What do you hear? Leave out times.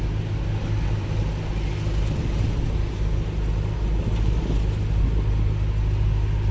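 Steady low engine drone heard from inside a small vehicle's cab as it creeps through a truck wash, with water spray hitting the cab windows.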